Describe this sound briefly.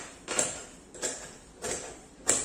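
Tailor's shears cutting through several stacked layers of coat fabric on a marble table.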